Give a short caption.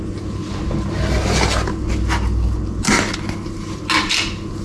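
Food-prep handling sounds: a few sharp knocks and clinks against a stainless steel mixing bowl, and a stretch of crinkling and tearing as a foil cream-cheese wrapper is peeled open.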